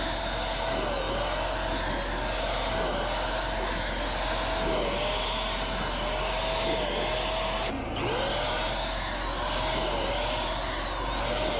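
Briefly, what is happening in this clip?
Small handheld electric paint sprayer running with a steady motor whine whose pitch dips briefly again and again.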